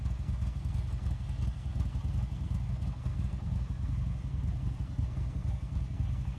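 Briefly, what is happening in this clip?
Buell motorcycle's air-cooled V-twin engine running with a steady, unchanging beat.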